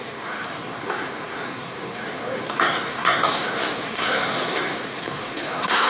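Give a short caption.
Celluloid/plastic table tennis ball clicking off rackets and the table.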